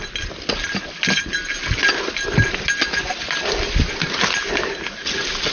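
Irregular clicks and knocks of hiking footsteps and gear on a stony trail, with a faint high metallic ringing that comes and goes.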